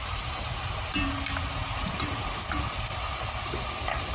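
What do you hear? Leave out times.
Cubes of sweet potato frying in canola oil in a Dutch oven: a faint, steady sizzle. A few light clicks come as a spoon tips more cubes into the pot.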